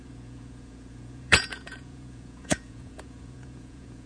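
A steady low hum, broken about one and a half seconds in by a sharp clink with a few smaller clicks trailing after it, then a second single clink about a second later and a faint tick after that.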